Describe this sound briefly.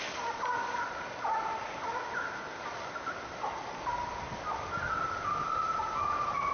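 Russian hounds baying out of sight as they run a hare.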